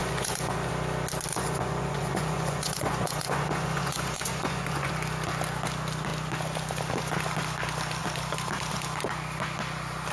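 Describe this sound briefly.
Paintball markers firing.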